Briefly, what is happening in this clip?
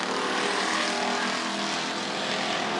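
Several hobby stock race car engines running at once, their notes rising and falling as the cars circle the track.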